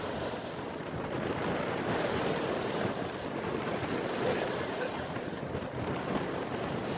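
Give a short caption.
Strong wind buffeting the microphone over choppy waves washing and breaking against a concrete shoreline, a loud, steady rush.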